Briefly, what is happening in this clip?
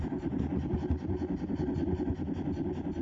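Gauge 0 model steam locomotive pulling away.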